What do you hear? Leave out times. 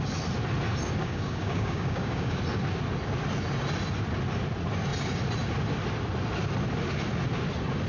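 Freight cars rolling steadily across a steel truss lift bridge: a continuous heavy rumble of wheels on rail, with frequent sharp clicks as the wheels pass over rail joints.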